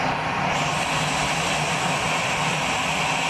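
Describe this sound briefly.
Airbus A320 jet engines running at idle as the airliner taxis in.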